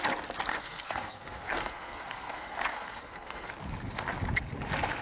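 Mountain bike rattling and clattering down a rough, rocky dirt trail: a steady run of sharp knocks and ticks from the bike over the bumps, with tyre noise and a low rumble about three and a half seconds in.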